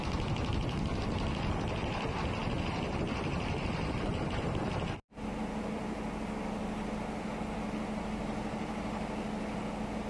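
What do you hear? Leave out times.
Reciprocating piston air compressors running steadily, with the electric motor and belt-driven pump together making a loud, continuous mechanical hum.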